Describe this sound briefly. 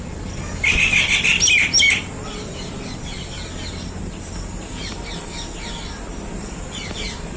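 Small birds chirping.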